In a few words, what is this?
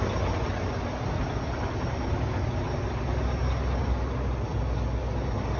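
truck engine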